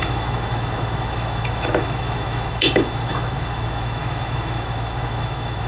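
A few faint plastic clicks from handling a TC1 multi-function component tester as a resistor is clamped into its ZIF test socket and the test is started, the sharpest click about two and a half seconds in. A steady low hum runs underneath.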